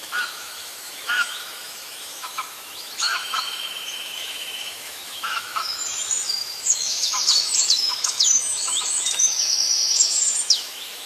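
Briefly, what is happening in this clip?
Small birds singing and calling.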